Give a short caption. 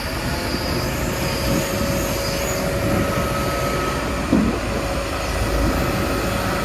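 Hitachi ZX170W-6 wheeled excavator's diesel engine running while the hydraulics swing the upper structure and move the boom.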